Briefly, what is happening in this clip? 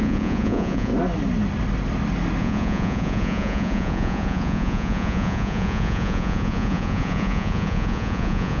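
A steady engine drone at idle, with voices talking in the background.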